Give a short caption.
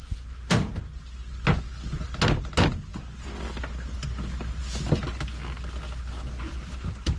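Plastic dash panel of a John Deere Gator RSX being pressed and knocked back into place by hand: about ten sharp knocks and thunks at uneven intervals, over a steady low hum.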